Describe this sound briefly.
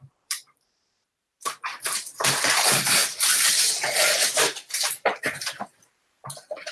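Books and a cardboard box being handled while unpacking: stop-start rustling and knocks.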